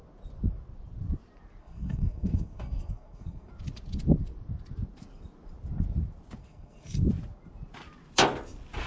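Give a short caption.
Scattered knocks, scuffs and footsteps as a steel dumpster is pushed and shifted between a tractor's loader bucket and a concrete pad, over irregular low rumbling.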